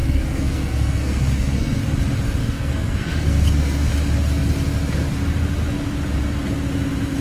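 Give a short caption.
Komatsu PC130F-7 crawler excavator's diesel engine running under working load, with a steady hum from the hydraulics. The level swells and eases a little as the machine moves.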